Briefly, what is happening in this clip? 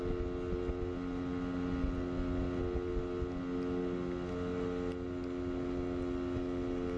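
Lambretta scooter's single-cylinder two-stroke engine running at a steady cruising speed, with wind rumbling on the microphone.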